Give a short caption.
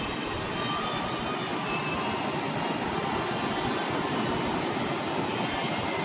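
Steady rushing of a rocky mountain stream.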